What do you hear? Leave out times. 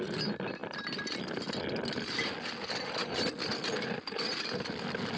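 Experimental harsh-noise / musique concrète recording: a dense, continuous wash of noise shot through with many small clicks.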